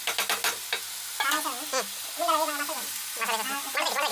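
A metal spatula stirring sea snail meat and chopped vegetables as they fry in an aluminium pot, knocking against the pot several times in quick succession in the first second, then scraping along the metal in three bouts.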